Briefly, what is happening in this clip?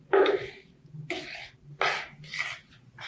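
A series of short scrapes and taps from a plastic mixing bowl being handled.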